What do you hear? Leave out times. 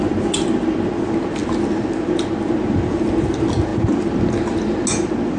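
Eating by hand from a stainless steel plate: fingers squishing and mixing rice with runny dal.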